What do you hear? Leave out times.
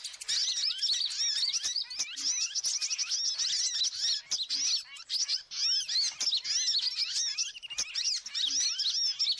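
Bird-lure recording of mixed sunbird calls: dense, rapid, high-pitched chirps and twitters, almost unbroken, with a couple of short pauses.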